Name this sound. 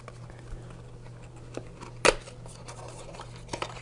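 cardboard box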